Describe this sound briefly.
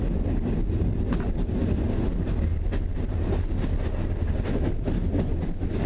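Passenger train running at speed, heard from a carriage window: a steady rumble of wheels on rails with scattered sharp clicks.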